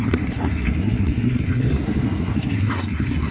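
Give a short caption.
A steady low rumble runs throughout.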